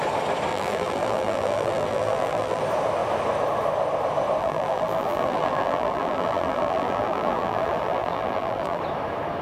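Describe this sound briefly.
Class 47 diesel locomotives passing at close range.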